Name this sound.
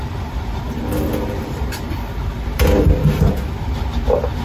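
cooking pot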